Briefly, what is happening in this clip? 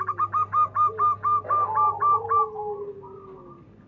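Zebra dove (perkutut) singing.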